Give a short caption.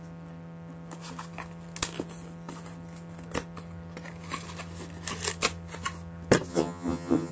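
Trading cards and their pack wrappers being handled on a table.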